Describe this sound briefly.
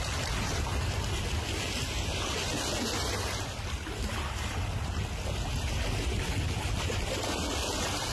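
Small sea waves washing and lapping over shoreline rocks.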